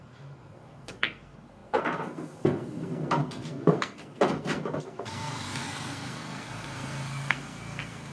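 A cue strikes the cue ball on a pool table with a sharp click, then over about three seconds a run of loud knocks and clatters as the balls collide and rattle against the cushions. A steady hiss follows for the last few seconds.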